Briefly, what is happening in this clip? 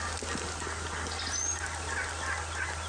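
Turkey calling faintly.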